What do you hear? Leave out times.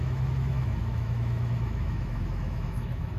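Bus engine running steadily.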